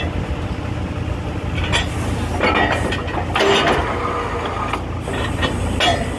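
Truck-mounted borewell drilling rig running with a steady low hum, over which steel drill rods and tools clink and clank at the drill head. The loudest clank comes about three and a half seconds in, and another sharp one near the end.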